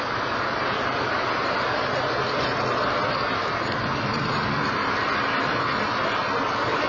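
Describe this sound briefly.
Distant rumble of a Firefly Alpha rocket climbing after launch, a steady roar that grows slowly louder.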